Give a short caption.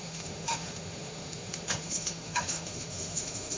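Lentils simmering in a stainless steel pot with a steady hiss.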